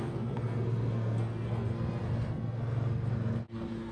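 Steady low mechanical hum with overtones, briefly cut off about three and a half seconds in.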